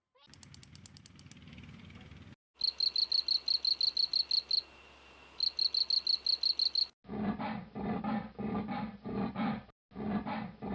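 A string of separate animal calls: a cat's meow ending right at the start, then a fast train of loud, high-pitched chirping pulses, about five a second, and from about seven and a half seconds in, cheetahs calling in a steady rhythm of low pulses, about three a second.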